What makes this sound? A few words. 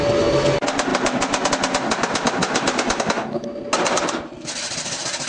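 wire brush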